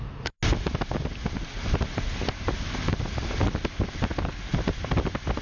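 Strong wind buffeting the microphone: a loud, rushing noise full of rapid thumps. It starts abruptly after a brief dropout less than half a second in.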